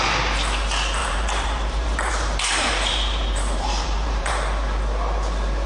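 Table tennis rally: the ball clicks sharply off bats and table in quick alternation, a hit every third to half second, until the rally ends about five seconds in. A steady low hum runs underneath.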